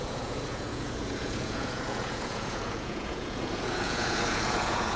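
Model locomotive running on the track with its train: a steady whirr of its small electric motor and wheels on the rails, getting louder about four seconds in as it comes nearer.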